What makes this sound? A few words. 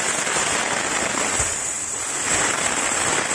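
steam wand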